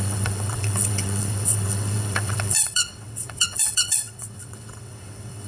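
Squeaky toy stick squeaking in short, high-pitched squeaks: two in quick succession, then a rapid run of four about a second later.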